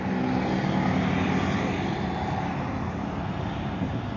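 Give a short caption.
Road traffic heard from a moving motorbike: engines run with a drone that rises and falls in pitch as vehicles speed up and slow down.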